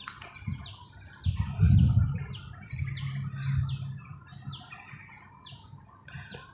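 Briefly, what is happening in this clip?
Wild birds chirping and calling over and over.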